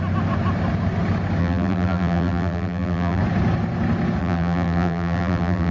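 Porsche-Diesel tractor's air-cooled diesel engine running steadily under load while pulling a weight sled at a crawl.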